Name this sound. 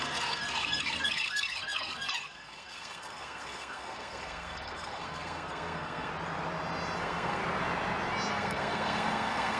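siren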